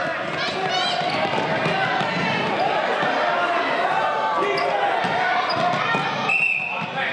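Basketball bouncing on a hardwood gym floor during play, with many overlapping children's and spectators' voices echoing in the gym. A short high tone sounds about six and a half seconds in.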